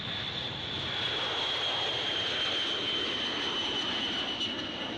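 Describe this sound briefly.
Boeing B-52 Stratofortress's eight jet engines at takeoff power as the bomber lifts off and passes: a loud roar with a high whine that slides slowly down in pitch.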